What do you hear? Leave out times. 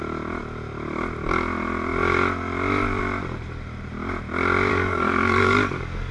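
Racing ATV engine revving up and down with the throttle, its pitch rising and falling again and again, with knocks and clatter from the machine over rough ground.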